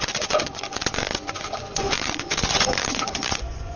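Kitchen knife rapidly chopping red onion on a plastic cutting board: quick, uneven runs of sharp taps that stop about three and a half seconds in.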